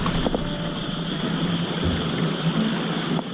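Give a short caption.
Water sloshing and splashing as someone in waders moves through a shallow ditch and sweeps a dip net through the water.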